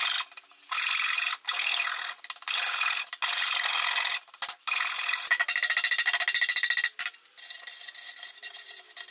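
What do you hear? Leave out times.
Hand metal file rasping across the edges of rough pallet-wood boards in repeated back-and-forth strokes, smoothing the crate's edges.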